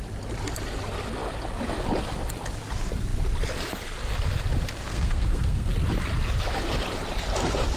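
Wind rumbling on the microphone over sea water washing against the shore, with a few light clicks and taps.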